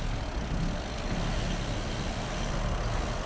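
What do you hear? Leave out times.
Steady, loud low rumble of wind buffeting the microphone together with tyre and road noise from a fat bike being ridden.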